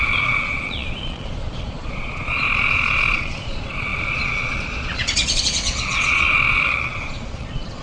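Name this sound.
frogs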